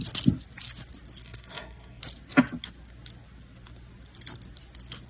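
Metal chain necklace with a flat cut-metal pendant being handled: faint scattered clinks of chain links and rustling of fingers on metal, with a couple of sharper clicks about halfway and near the end.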